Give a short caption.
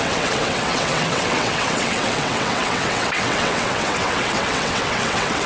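Steady, even hiss of background noise.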